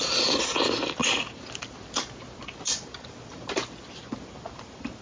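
Close eating sounds from a person biting and sucking on a shell-on crayfish. A wet sucking noise lasting about a second comes near the start, followed by a few sharp clicks as the mouth works the shell.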